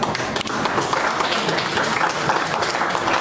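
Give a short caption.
A hall full of people applauding, many hands clapping at once, with crowd chatter underneath.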